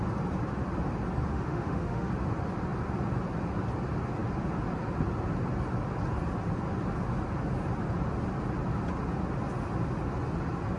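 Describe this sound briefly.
Steady cabin noise of an Airbus A380 in flight: an even, unbroken rush of airflow and engine noise.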